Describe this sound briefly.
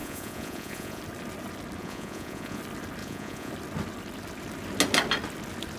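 Mushrooms, onion and butter simmering in a pan, a steady bubbling and sizzling.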